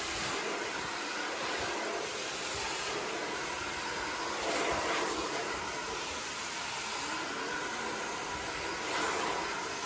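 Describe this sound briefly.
Handheld hair dryer with a concentrator nozzle running steadily, blowing hot air onto a section of long hair as it is drawn through a round brush: a steady rush of air with a faint whine, swelling briefly a couple of times as the nozzle moves.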